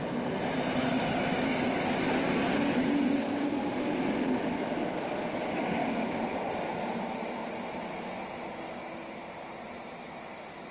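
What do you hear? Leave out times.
A Polregio EN57AL electric multiple unit passes along the platform.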